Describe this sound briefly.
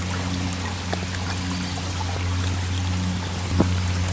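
Steady rushing of flowing creek water.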